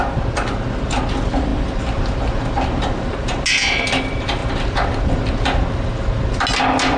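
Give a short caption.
Steel plate on an excavator boom being knocked and worked loose after torch cutting.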